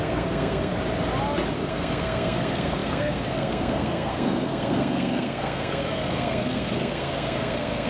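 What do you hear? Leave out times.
Small gasoline engines of hydraulic firewood splitters running steadily, with their pitch shifting a couple of times. People talk in the background.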